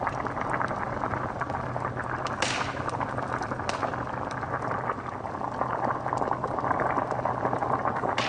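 Stew bubbling steadily in a pot over an open fire, a thick continuous burble, with the fire crackling and two sharper pops about two and a half and three and a half seconds in.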